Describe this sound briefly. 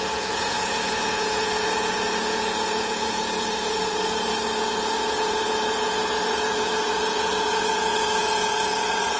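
Wood CNC turning lathe working a spinning wooden blank: its motors run with a steady whine over the noise of the wood being cut and sanded.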